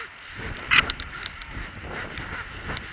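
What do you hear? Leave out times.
Wind on a head-mounted camera's microphone during an abseil, with scuffs and knocks of trainers and rope gear against a concrete wall.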